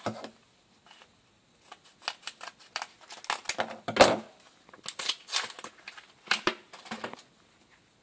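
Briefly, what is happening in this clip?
Clear plastic packaging crinkling and rustling as the kit's components are handled and unwrapped.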